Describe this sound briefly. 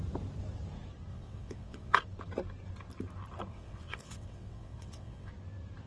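Handling noise from a warranty card and its holder being moved in the hand close to the microphone.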